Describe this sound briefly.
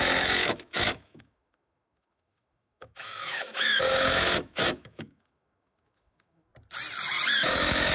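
Cordless driver sinking three wood screws through charred softwood floorboards into the joists.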